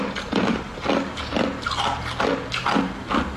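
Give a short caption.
A slab of clear hard ice being bitten and chewed.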